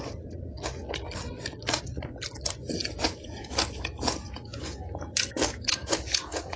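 Close-miked chewing of a pani puri (golgappa) stuffed with green chili: the crisp fried shell and chili crunching in many sharp, irregular cracks, coming thickest near the end.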